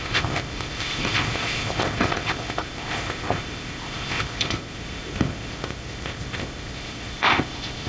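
A person creeping: soft, scattered footsteps and cloth rustling, with one sharp knock near the end, the loudest sound.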